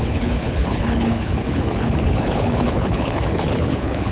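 Busy city street ambience: a steady wash of traffic running, with scattered small clicks and knocks.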